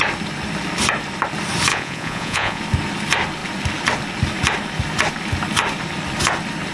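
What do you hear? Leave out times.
Chef's knife dicing cucumber and onion on a wooden cutting board.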